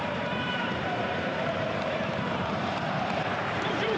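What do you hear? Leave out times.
Football match broadcast ambience: a steady wash of stadium noise with a few faint, distant shouts.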